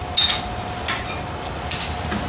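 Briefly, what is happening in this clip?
Ratcheting hand wrench clicking in short irregular runs as a lower intake manifold bolt on a supercharged GM 3800 engine is tightened in the bolt sequence.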